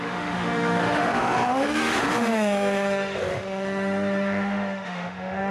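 Rally car passing at speed on a wet gravel stage. The engine note grows to its loudest about one and a half seconds in and drops in pitch as the car goes by, then holds steady as it pulls away. A hiss of tyres throwing up gravel and water is strongest as the car passes.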